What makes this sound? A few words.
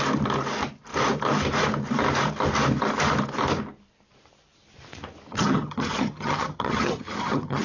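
toilet flush pump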